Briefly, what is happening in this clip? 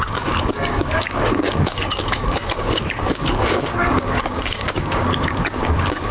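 Close-miked eating sounds of shrimp in chili-garlic sauce: wet chewing and lip smacking, a dense run of small clicks and crackles.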